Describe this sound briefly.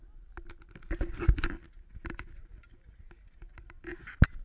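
Boots and gear crunching and scraping through deep, trampled snow in irregular steps, heard from a camera worn by someone walking.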